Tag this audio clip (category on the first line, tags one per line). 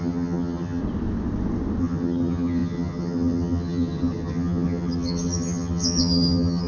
Soundscapes > Nature
alice-holt-forest
field-recording
meadow
natural-soundscape
nature
phenological-recording
raspberry-pi
soundscape